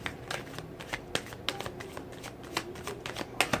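A deck of message cards being shuffled by hand: an irregular run of soft card flicks and slaps, the sharpest one a little before the end.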